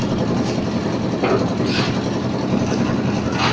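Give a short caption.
Engine of a concrete mixer machine running steadily. Over it, shovels scrape repeatedly through gravel and wet concrete, about half a dozen short scrapes.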